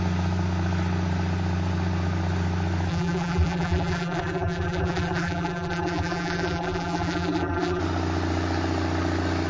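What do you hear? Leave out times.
Heavy diesel engine of a road-construction machine running steadily at constant speed.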